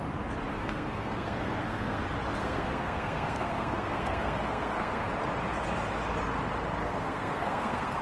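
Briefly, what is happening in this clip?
Steady road traffic: cars and buses passing continuously.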